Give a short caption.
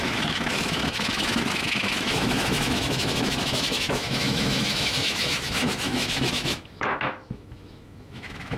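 Stiff-bristled scrub brush scrubbing a cleaner-foamed vinyl dash pad in rapid back-and-forth strokes.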